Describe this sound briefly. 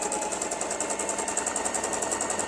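Singer electric sewing machine running a steady, rapid run of stitches through linen fabric.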